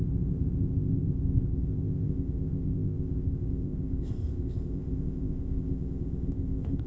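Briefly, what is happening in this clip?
Steady low cabin rumble inside a Boeing 737-800 passenger jet.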